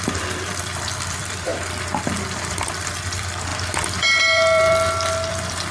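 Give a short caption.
Plantain slices shallow-frying in oil on an iron dosa tawa, a steady sizzle with a few faint crackles.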